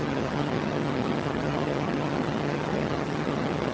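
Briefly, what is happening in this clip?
Continuous white noise for sleep: an even, unchanging hiss weighted toward the deeper end, with no separate drops, gusts or events.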